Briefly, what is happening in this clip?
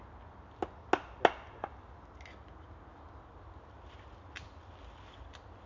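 Axe blows on a log post and beam.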